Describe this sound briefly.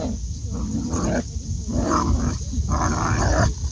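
A German Shepherd and an American Staffordshire Terrier play-fighting, giving many short, irregular growls and snarls.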